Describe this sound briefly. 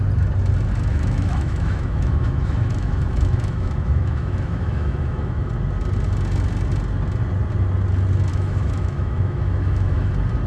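Sengkang LRT train running: a steady low rumble that swells and eases a little, with a faint thin whine above it.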